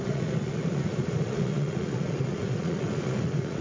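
Steady, low cabin noise of a Boeing 747 on final approach, heard from inside the passenger cabin: its Rolls-Royce RB211 turbofans running at approach power along with the rush of airflow past the fuselage.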